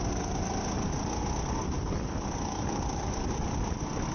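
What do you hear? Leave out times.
Racing kart's small engine running hard, revving up and falling off again and again through the corners of a lap.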